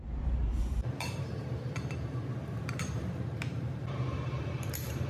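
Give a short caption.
Metal spoon clinking and scraping against bowls as mayonnaise is scooped out.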